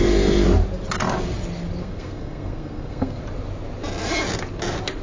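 A metal slide plate being pushed back into a zigzag sewing machine's bed by hand: rubbing and scraping of metal on the painted bed, with handling knocks. The loudest handling is in the first second, and a louder sliding scrape comes about four seconds in.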